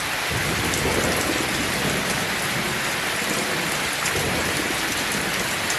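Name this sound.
rain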